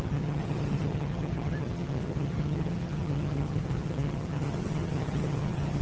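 Small waves breaking on a sandy beach: a steady wash of surf, with a low rumble of wind on the microphone.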